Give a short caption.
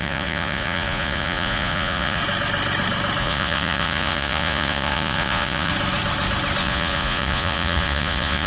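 John Deere 2038R compact tractor's three-cylinder diesel engine running steadily at low speed as it climbs a hill with a loaded front bucket.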